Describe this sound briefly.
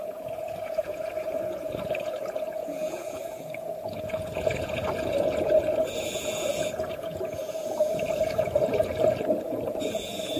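Scuba diver breathing through a regulator underwater.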